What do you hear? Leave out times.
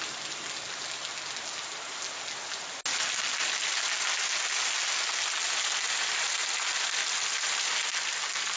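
Heavy rain falling steadily on a flooded street and roofs, a continuous hiss.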